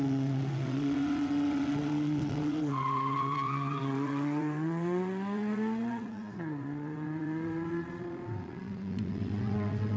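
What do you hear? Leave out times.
Race car engine.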